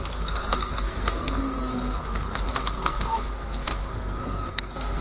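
Computer keyboard typing: a run of faint, irregular key clicks, with a somewhat louder click near the end.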